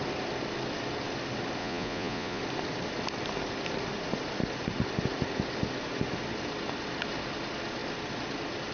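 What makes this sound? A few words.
engine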